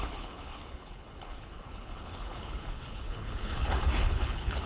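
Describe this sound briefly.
Wind buffeting the microphone in low gusts during a fast run down a groomed ski trail, with the hiss and scrape of edges sliding and carving on packed snow that swells and fades with each turn.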